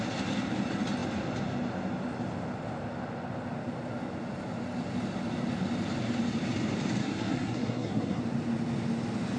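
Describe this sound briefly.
Double-deck regional train passing close by, pushed by a DB class 112 electric locomotive: steady rumble and clatter of wheels on the rails.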